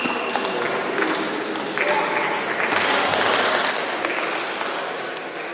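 Table tennis rally: the celluloid ball clicks sharply off the bats and the table, a few hits about a second apart, over a steady murmur of voices in the hall. A louder rushing noise swells about two and a half seconds in.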